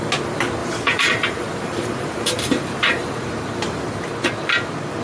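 A few scattered light clicks and taps of small handle parts and hardware handled against a steel kettle-grill lid, over a faint steady hiss.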